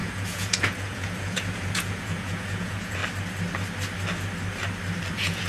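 Eating by hand: chewing with scattered sharp mouth clicks and smacks, the loudest pair about half a second in. A steady low hum runs underneath.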